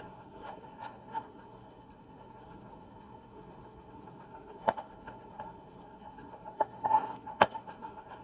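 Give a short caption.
A kitchen knife chopping green onions on a plastic cutting board: sharp taps of the blade striking the board, in runs of quick cuts with pauses between them.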